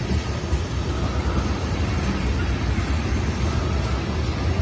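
Loaded ethanol tank cars of a freight unit train rolling past close by: a steady low rumble of steel wheels on rail.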